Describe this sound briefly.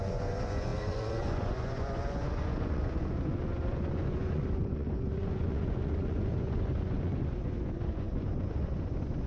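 23 hp go-kart engine pulling hard.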